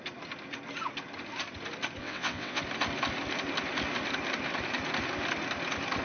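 The single-cylinder diesel engine of a homemade vehicle is starting up. Its knocking comes faster and louder over the first three seconds as it catches, then settles into a steady run.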